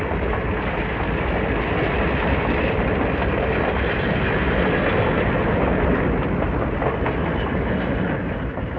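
Train on the rails: a dense, steady rumbling noise with no clear bell strokes standing out, fading out over the last two seconds.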